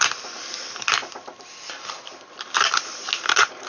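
Knife cutting and scraping cheek meat loose inside a skinned walleye's head: a handful of short, sharp crunches and clicks at irregular intervals.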